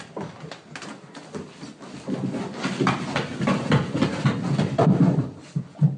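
A small puppy's paws and claws tapping and knocking on bare wooden stairs as it scrambles up them: an uneven run of quick taps and thuds. Near the end it cuts to a steady hiss.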